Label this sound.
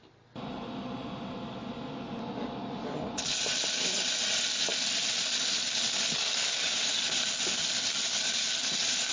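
knife chopping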